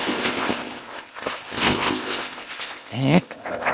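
Large hooked river catfish thrashing at the water's surface beside a canoe: splashing water that starts suddenly and comes in several surges.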